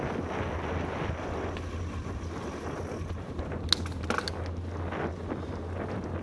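Wind buffeting the microphone of a camera riding on a moving bicycle: a steady rushing rumble. Two short sharp clicks come about three and a half seconds in.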